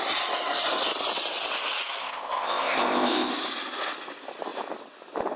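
Red Arrows BAE Hawk T1 jet with its single Adour turbofan passing low overhead on its landing approach, gear down. Its loud jet roar drops in pitch as it passes about two and a half seconds in, then fades as it flies on towards the runway.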